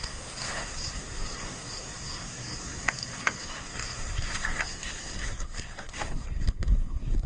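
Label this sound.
bungee cord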